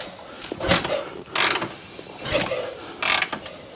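Kick-starting a cold 1965 BSA Lightning Clubman's 650 cc parallel-twin: four kicks in a row, each under a second after the last. Each kick is a brief rasp of the kickstart ratchet and the engine turning over, and the engine does not catch.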